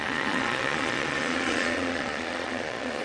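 Steady machine hum with an even rushing noise underneath.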